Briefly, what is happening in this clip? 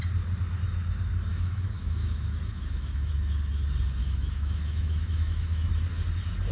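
Insects trilling steadily in a high, fast-pulsing night chorus over a low rumble.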